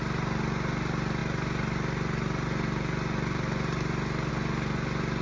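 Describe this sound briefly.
A small engine running steadily.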